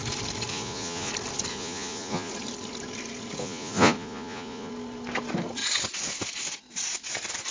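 Diesel injector parts being cleaned over a parts-washer grate: wet scrubbing and rubbing of the parts, then, about five and a half seconds in, loud hissing blasts from a hose nozzle, turned on and off several times.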